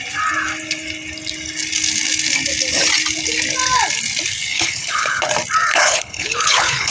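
Spice masala mixed with water sizzling in hot oil in a frying pan, with a spoon scraping and clicking against the pan as it is stirred.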